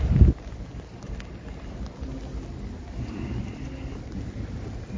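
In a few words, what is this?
wind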